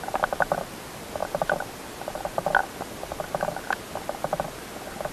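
Short runs of rapid clicking, recorded underwater, coming about once a second.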